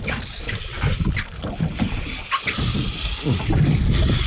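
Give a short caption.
Boat on open water: wind on the microphone and water against the hull, with scattered clicks and knocks from handling the rod and reel.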